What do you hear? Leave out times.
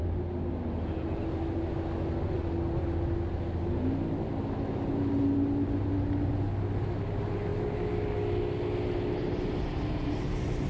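Bass boat's outboard motor running under way, its note stepping up a couple of times as the boat gathers speed.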